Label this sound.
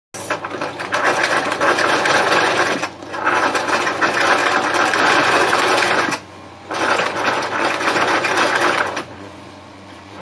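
sewing machine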